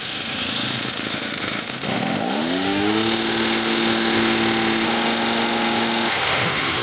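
Handheld two-stroke gas leaf blower running at a low speed, then revved up about two seconds in, held at full throttle for about three seconds, and let back down near the end, blowing ash off a burning stump's embers.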